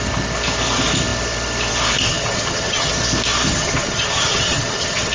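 Vegetable peeler scraping strips of skin off a zucchini on a wooden cutting board: a few short, soft scrapes and clicks, over a faint steady hum.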